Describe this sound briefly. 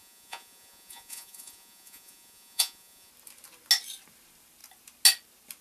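Sharp, irregular clicks and knocks, about ten of them, from a container as raspberries are emptied out of it into a hollowed-out watermelon.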